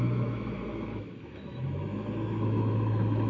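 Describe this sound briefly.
JCB backhoe loader's diesel engine running and revving as the machine works its loader bucket, a strong low hum that rises and falls, with a few brief sudden breaks.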